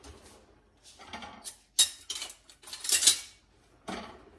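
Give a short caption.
Metal kitchen utensils and dishes clattering as they are handled, a run of clinks and knocks.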